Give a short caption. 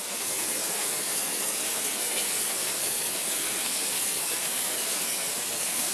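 Forest stream rushing over rocks in small cascades.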